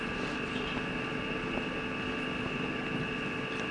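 Steady hum and hiss of an old film sound recording: several constant tones over an even hiss, with no other event.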